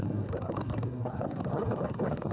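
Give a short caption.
Motorcycle engine running steadily while riding along a road, with wind on the microphone.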